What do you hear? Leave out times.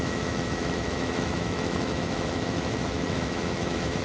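Helicopter in flight heard from inside the cabin: a steady, unchanging drone of engine and rotor, with a constant high whine running through it.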